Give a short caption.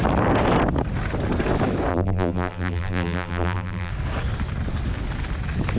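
Downhill mountain bike ridden fast down a dirt track, heard from a helmet camera: heavy wind buffeting on the microphone over the rattle and rumble of the bike on rough ground.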